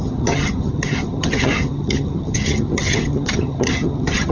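Metal pharmacy spatula scraping gum acacia powder off a plastic weighing boat into a porcelain mortar: a series of short, faint scrapes, about two or three a second.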